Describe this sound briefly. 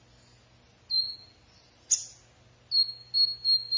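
Male Van Hasselt's sunbird (kolibri ninja) singing.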